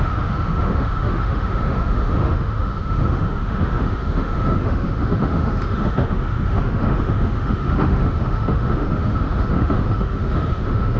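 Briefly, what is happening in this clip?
Wind buffeting the microphone during a fast downhill ride: a loud, steady low rumble that does not let up, with a thin high whine running steadily underneath.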